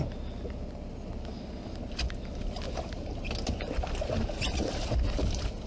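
Steady low rumble of wind and water on a small open fishing boat in rain, with scattered ticks and knocks from rod, reel and landing-net handling as a fish is landed; the loudest knock comes about five seconds in.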